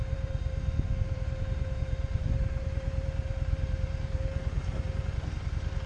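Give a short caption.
Harley-Davidson Street 750's V-twin engine running steadily on a rough dirt road, with a steady whine alongside it.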